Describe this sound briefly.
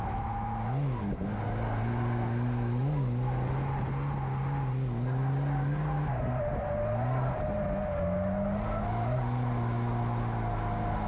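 Volvo 940 turbo's four-cylinder engine pulling in third gear through a drift, its pitch rising and falling with the throttle but staying in a fairly narrow band, with tyres squealing over it. Third gear is too long for the car, leaving the engine low in its revs.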